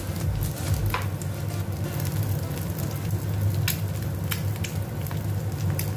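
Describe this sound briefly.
Eggs and bell pepper rings sizzling in hot oil in a frying pan, a steady hiss scattered with small crackling pops, over a steady low hum.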